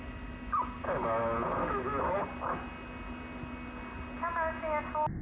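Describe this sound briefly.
Short bursts of radio voice traffic from scanners, played through small speakers and sounding thin and narrow, preceded by a few sharp clicks.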